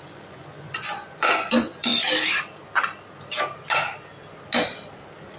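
Stainless steel slotted spoon scraping and knocking against a nonstick frying pan while stirring a thick onion-tomato masala: a series of short strokes, one slightly longer scrape among them, starting about a second in and stopping about a second before the end.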